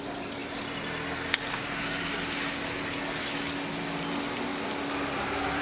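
A steady engine hum over street noise, with one sharp click about a second in.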